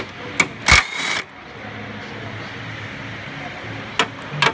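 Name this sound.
hand tools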